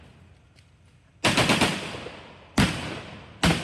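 Blank gunfire from re-enactors' WWII weapons: a short rapid burst of four or five shots about one and a half seconds in, then two single shots about a second apart, each echoing off across the field.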